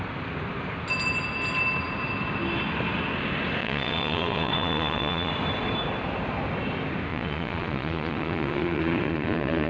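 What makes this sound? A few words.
street traffic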